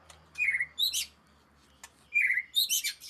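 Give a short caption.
Male white-rumped shama (murai batu) singing: loud phrases of clear whistles and quick pitch glides rising and falling, in three bursts with short pauses between.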